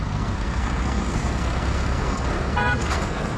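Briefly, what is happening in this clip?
Busy city road traffic: engines and tyres rumbling steadily.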